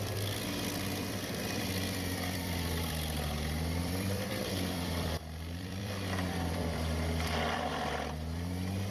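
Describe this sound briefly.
Vermeer Stump 502 stump grinder running under load, its cutter wheel grinding into a tree stump with a continuous grinding of the teeth through the wood. The engine note sags and recovers again and again as the wheel bites into the stump and is swept across it.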